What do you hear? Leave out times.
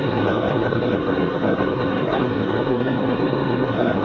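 Steady rush of wind over a bike-mounted action camera's microphone on a fast bicycle descent, with tyre noise on the asphalt and a faint steady hum underneath.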